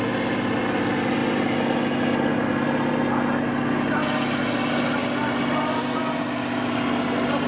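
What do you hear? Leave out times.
Heavy diesel engine of an eight-wheel off-road trial truck running steadily under load as it crawls up a steep dirt slope.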